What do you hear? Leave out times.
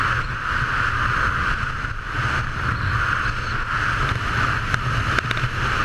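Steady, loud rush of wind on an action camera's microphone as a skier runs fast down a groomed piste, with the skis running over the snow mixed in.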